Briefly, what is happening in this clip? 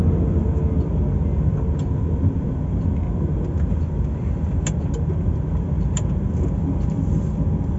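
DAF truck's diesel engine running steadily at low revs, heard from inside the cab.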